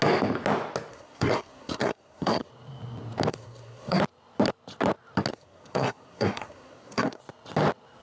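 Mallet striking a hand hole punch to drive holes through thick leather straps on a plastic punching board: a quick, uneven run of sharp knocks, roughly two a second.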